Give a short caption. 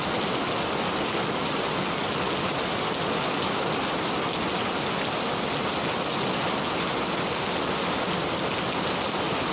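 Steady rain falling: an even, unbroken hiss made of many fine drop ticks, with no breaks or swells.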